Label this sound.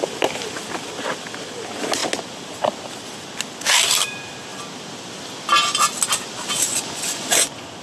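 camp stove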